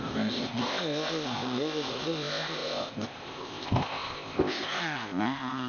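Two-stroke enduro dirt bike engine, revs rising and falling quickly over and over as the throttle is worked, then dropping low about five seconds in and climbing again.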